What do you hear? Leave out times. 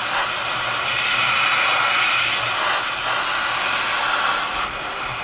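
Airbrush spraying acrylic paint: a steady hiss of compressed air from the nozzle, swelling and easing slightly as the trigger is worked.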